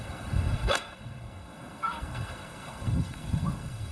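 Golf iron swung through a teed ball: a short rising swish about a second in, ending in one sharp click at impact. The player calls it not the best strike.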